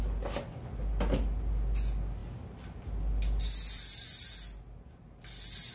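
A new fishing reel being handled and turned, with a few light clicks, then two buzzing ratchet bursts of about a second each near the end.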